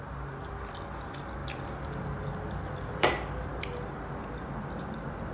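A single sharp, ringing clink against a small glass dipping bowl about three seconds in, with a few fainter taps, over a low steady room hum.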